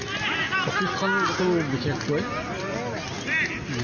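People talking; no sound other than voices stands out.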